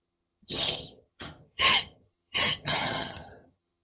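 A woman crying: about four shaky, breathy sobs and sighs, one of them with a short falling whimper near the middle.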